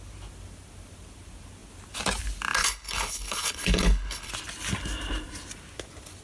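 Handheld paper punch snapping through cardstock to cut a half-circle notch, two sharp clacks a little over one and a half seconds in. A thud follows as the punch is set down, then paper rustles as the card is handled.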